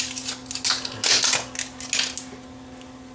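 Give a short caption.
Small scissors snipping and clicking while the plastic shrink-wrap sleeve of a nickel-cadmium battery pack is cut and peeled off.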